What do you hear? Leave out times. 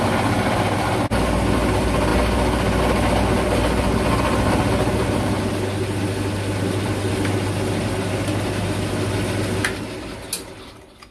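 Milling machine running an end mill through an aluminium block.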